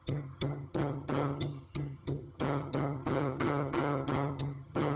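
Stone pestle pounding in a stone mortar, striking steadily about three times a second, each blow a dull thud with the rattle of whole coriander seeds, dried pomegranate seeds and cumin being coarsely crushed.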